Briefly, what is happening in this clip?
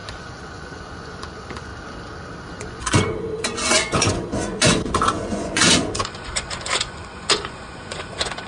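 Scallop and hard-clam shells clattering against each other and the pot as they are tipped into a pot of water.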